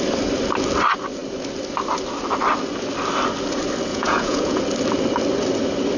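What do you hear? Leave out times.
Food sizzling in a frying pan on a portable gas cartridge stove, with scattered light clicks and scrapes of a spoon against a metal mess tin as rice is scooped into a bowl.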